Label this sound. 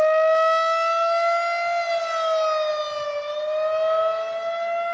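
warning siren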